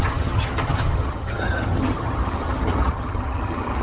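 Steady low rumble of road traffic on the street below, muffled through the window glass.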